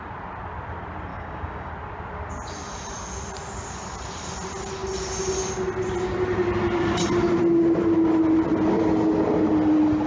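SNCF Z 6400 electric multiple unit approaching and running past, its wheels on the rails growing steadily louder from about four and a half seconds in. A faint high squeal comes in about two and a half seconds in, and a whine slowly falls in pitch as the train draws level.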